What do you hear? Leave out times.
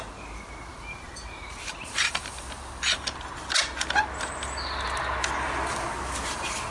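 A few faint clicks and knocks.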